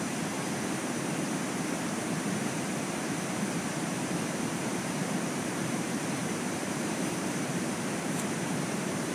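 Steady rushing outdoor noise with a few faint, thin, steady high tones above it.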